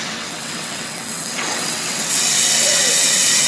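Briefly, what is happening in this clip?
JCB Loadall telehandler's engine running steadily with a low hum.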